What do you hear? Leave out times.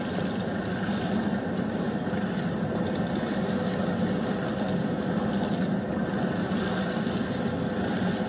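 Steady low hum and hiss of a large hall's room tone while a gathering kneels in a moment of silence.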